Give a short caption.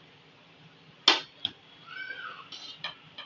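A metal spoon clanks and scrapes against an aluminium pot while stirring cooked rice: a few sharp knocks.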